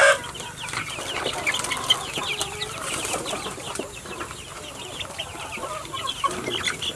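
A pen of young chickens calling: many short, high peeps and clucks overlapping all the way through, after a brief loud burst at the very start.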